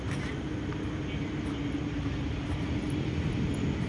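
Steady low rumble of distant motor engines, with a faint hum that fades out about halfway through.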